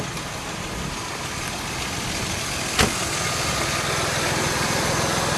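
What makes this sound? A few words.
car engine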